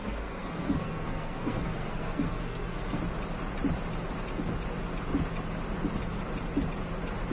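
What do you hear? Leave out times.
Heavy rain pelting a car's roof and windshield, heard from inside the cabin: a steady hiss dense with sharp, irregular drop ticks, over a steady low hum.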